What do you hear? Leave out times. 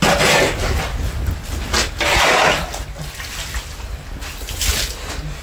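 Metal shovel blade scraping and pushing muddy water across a wet dirt floor in a few separate swishing strokes.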